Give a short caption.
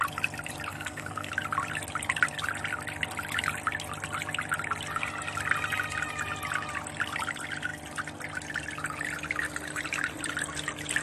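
Aquarium water splashing and trickling in a dense, steady patter.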